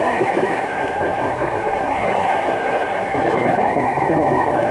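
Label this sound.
scuba bubbles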